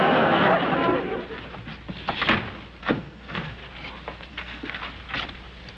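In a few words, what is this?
leaves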